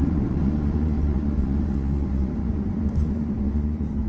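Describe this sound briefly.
Cabin sound of a Boeing 737 MAX 8 rolling on the ground after landing: a steady low rumble from the wheels and the CFM LEAP-1B engines at low power.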